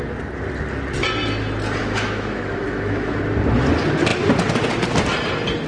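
Forklift engine running, with repeated ringing metal clanks as its steel forks work against the stripped car body.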